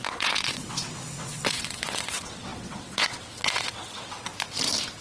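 High-current electric arc sparking through graphite pencil lead held between jumper-lead clamps: irregular sharp snaps and crackles, with a short hissing burst near the start.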